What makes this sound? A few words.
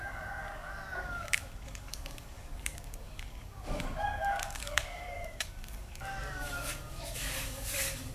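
rooster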